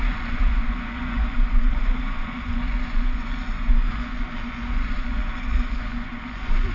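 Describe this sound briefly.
Rushing wind on an action camera's microphone with the hiss of skis on groomed snow during a fast downhill ski run.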